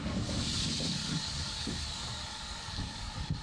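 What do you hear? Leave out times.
LMS Stanier Black 5 4-6-0 steam locomotive rolling slowly past tender-first, its wheels giving a low rumble.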